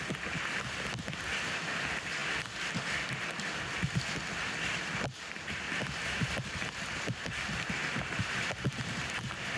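Steady rain falling on wet paving, a continuous hiss with a dense patter of drops.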